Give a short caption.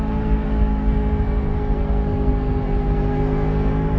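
Honda VFR750 RC36 V4 engine running under load through a modified stock muffler.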